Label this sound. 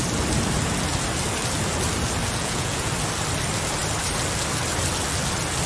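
rain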